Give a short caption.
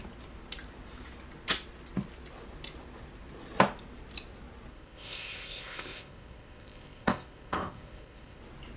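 Close-miked eating sounds: wet chewing and mouth noises in short bursts, with sharp clicks of a spoon and fingers against plastic food containers.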